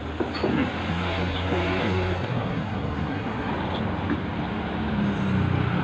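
Road traffic going past: a steady engine rumble, with a vehicle passing louder about half a second in.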